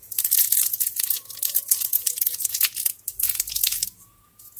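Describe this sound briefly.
Shiny lollipop wrapper being crinkled and torn open by hand.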